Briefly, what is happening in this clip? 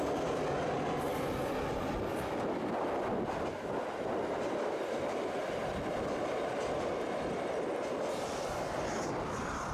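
KiwiRail DXC-class diesel-electric locomotive hauling the Coastal Pacific passenger train.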